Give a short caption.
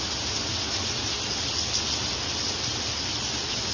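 Steady rain falling on garden foliage and flower pots: an even hiss flecked with many small drop ticks.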